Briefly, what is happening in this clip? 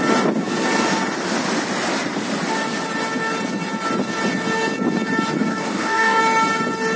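Storm wind and heavy surf breaking over a seawall, a steady rushing noise.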